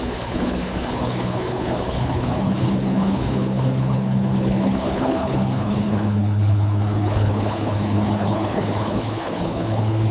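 Dark-ride soundtrack through the show speakers: low, held droning tones that shift in pitch every second or two, over a steady rushing background.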